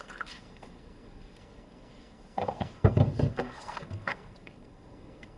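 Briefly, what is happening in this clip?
Water sloshing, splashing and dripping as hands rub and wash raw fish pieces in a plastic basin of water in a steel sink, in irregular bursts.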